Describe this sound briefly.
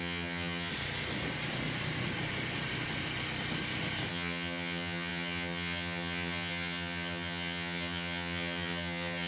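Buell motorcycle engine running on the move, under a steady rush of wind and road noise.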